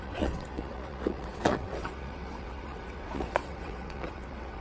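A cardboard shipping box being handled and opened by hand: scattered light scrapes and taps of fingers on the cardboard flap, with one sharper knock about one and a half seconds in, over a steady low hum.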